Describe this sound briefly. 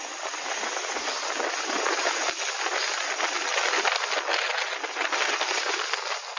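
Kumho Wintercraft Ice WS31 tyres hissing through wet slush and ice on the road, spray thrown off the tread, with rushing air.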